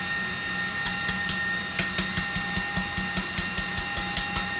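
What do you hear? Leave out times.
Electric stand mixer running with a steady whine while it beats the sponge-cake eggs.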